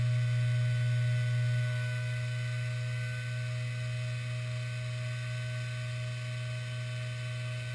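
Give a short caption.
Hobby CNC router milling a quadcopter arm out of sheet stock, its spindle and axis motors running steadily as the small end mill cuts.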